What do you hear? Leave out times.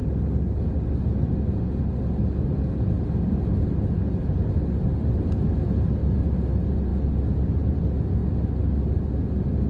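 Steady cabin roar of an Airbus A321 climbing out after takeoff, heard inside the cabin over the wing: the jet engines and rushing air make a deep, even rumble with a faint steady hum on top.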